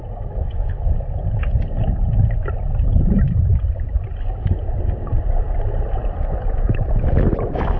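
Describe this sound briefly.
Muffled underwater sound picked up by a diver's head-mounted action camera: a low churning rumble of water and bubbles.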